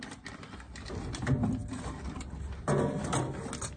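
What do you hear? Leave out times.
Irregular clicks, taps and rustles of handling as a replacement furnace control board is fitted into its mounting.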